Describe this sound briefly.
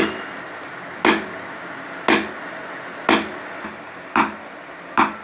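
Hammer striking a nail to punch holes through the thin sheet-metal bottom of a strainer.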